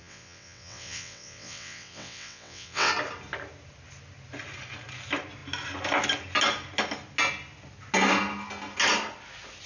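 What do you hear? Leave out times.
Scattered clinks and knocks of dishes being handled and set down: a glass bowl and brass plates, with a low steady hum underneath.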